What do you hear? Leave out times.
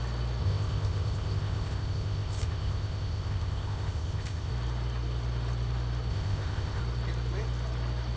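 Well-drilling rig's engine running at a steady low drone, with a few sharp metal knocks and clanks as the steel mud pit is lifted back onto the rig.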